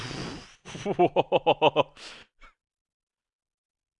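A man laughing. A short breathy rush of air comes first, then a run of about six quick pitched 'ha' pulses over about a second, ending in a breath out.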